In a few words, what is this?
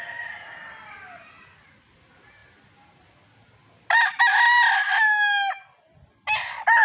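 rooster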